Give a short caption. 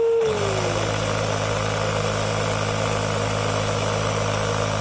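Electric air pump running while it inflates an inflatable catamaran pontoon.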